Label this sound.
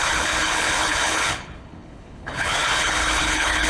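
cordless drill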